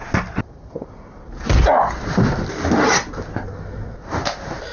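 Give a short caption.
Scuffling in three loud bursts, with wordless grunting and cries among the noise.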